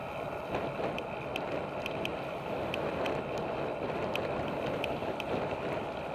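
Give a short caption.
Road bicycle riding along paved road, picked up by a handlebar-mounted action camera: steady tyre and road noise mixed with wind, with many small ticks and rattles.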